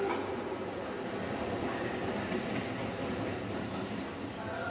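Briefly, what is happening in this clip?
A Tobu 10030 series electric commuter train with field-chopper control pulls away from the platform and accelerates.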